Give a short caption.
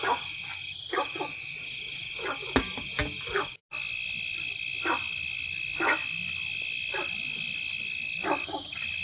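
Insects keeping up a steady, high, unbroken chorus.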